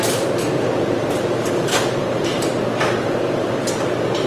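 Light metal clicks and knocks, a few scattered through, from hands working on an engine hanging from a hoist chain, over a steady background hum.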